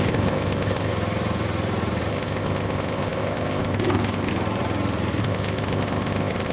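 Small tractor engine running steadily, low and even, with no change in speed.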